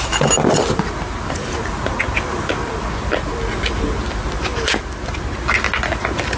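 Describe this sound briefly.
Hands unpacking a small knife: a cardboard box is slid open and a clear plastic bag is rustled and crinkled.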